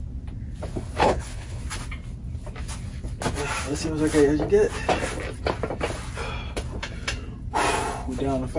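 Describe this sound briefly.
A man straining and breathing hard through heavy barbell bench-press reps, with drawn-out grunts and a breathy exhale.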